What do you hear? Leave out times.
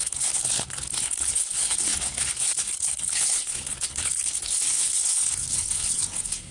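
Thin clear plastic packaging bag crinkling and crackling as it is handled and pulled open around a soft rubber toy.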